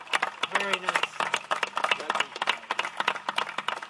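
A small group applauding, many separate hand claps, with a short spoken exclamation about a second in.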